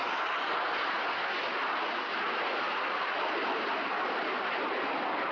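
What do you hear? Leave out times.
Fighter jet making a display pass.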